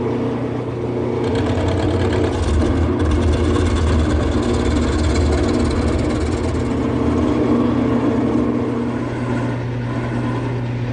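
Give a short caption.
Wood lathe running with a steady hum while a gouge roughs a square shaft blank down to round.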